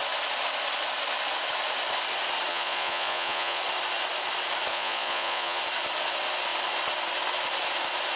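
Eight 775-size 12 V DC motors running a 3D-printed multi-stage reduction gearbox, a steady high whine, as it winds up a rope lifting a load of about 20 kg.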